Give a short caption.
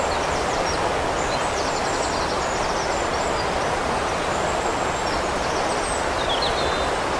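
River water flowing in a steady rush.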